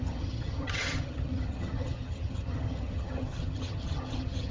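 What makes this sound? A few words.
brush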